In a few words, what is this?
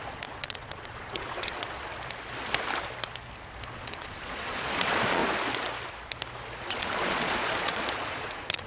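campfire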